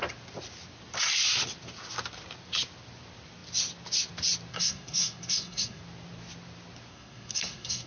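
Soft scratchy strokes of a paintbrush dabbing paint onto paper, coming in a run of about three a second. About a second in, a louder rustle of the paper being handled.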